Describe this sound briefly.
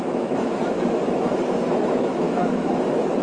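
R62A subway train running through a tunnel, heard from inside the front car: a steady loud rumble with the clatter of wheels over the rails.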